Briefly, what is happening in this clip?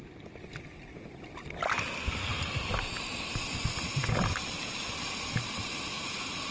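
Muffled underwater sound with faint clicks and knocks.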